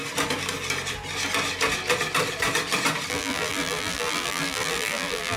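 Wire balloon whisk beating chickpea flour into water in a bowl: rapid, rhythmic clicking of the wires against the bowl with a wet swish. The flour is being whisked in gradually so that the batter stays free of lumps.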